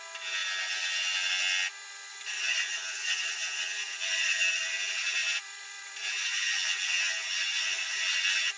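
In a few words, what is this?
wood lathe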